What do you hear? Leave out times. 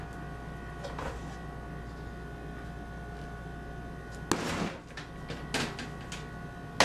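Removed car parts, a hood latch assembly and black plastic trim pieces, being dropped one at a time into a plastic trash can. There are about eight separate knocks and clatters.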